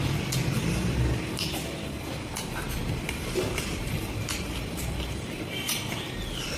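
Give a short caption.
Close-up eating sounds of a man chewing rice and curry eaten by hand.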